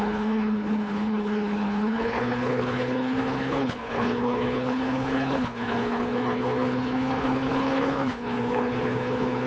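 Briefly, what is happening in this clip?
Race car engines at hill-climb speed. First a Ford saloon rally car revs up and down as it rounds a hairpin.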